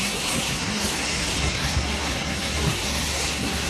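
Several automatic soft-close cabinet hinge assembly machines running together: a steady, dense hiss and rattle over a low hum.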